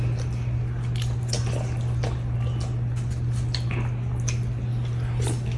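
A person eating spaghetti with a fork: wet chewing and squishing mouth sounds with scattered short clicks, over a steady low hum.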